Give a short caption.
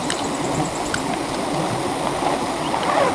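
Dense, steady buzzing of a swarm of wild honeybees around their exposed comb, with sharp clicks and taps scattered throughout.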